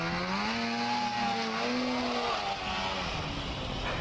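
Ski-Doo Formula snowmobile's two-stroke engine running hard. The revs climb about half a second in, hold, then drop and fade as the sled pulls away.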